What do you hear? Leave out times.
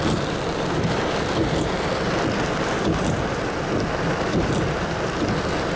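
Heavy rain pouring down in a steady, dense downpour.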